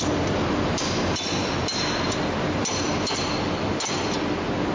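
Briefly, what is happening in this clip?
Steel rod striking and prying at the steel rollers and spacers of a roll forming machine.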